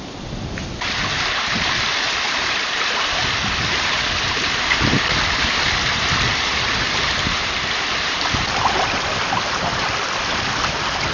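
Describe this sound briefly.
Water rushing steadily in a flooded river, with wind gusting on the microphone.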